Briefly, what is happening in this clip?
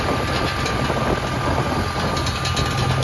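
Vehicle engine running under way with steady road rumble.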